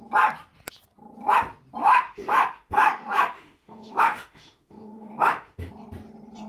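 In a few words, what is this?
dog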